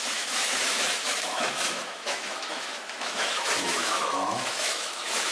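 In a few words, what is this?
rustling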